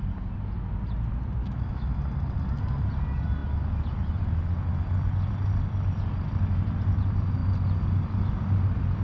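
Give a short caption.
Road traffic from a busy multi-lane road.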